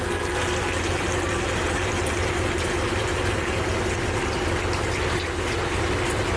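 Water running steadily from a tap into a large metal cauldron of cattle feet, with a steady low hum underneath.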